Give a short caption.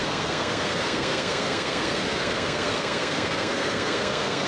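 Steady rush of falling water from a waterfall.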